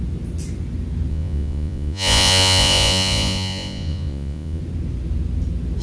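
A woman's slow breathing: two long, airy breaths, the first about one and a half seconds in and the second near the end.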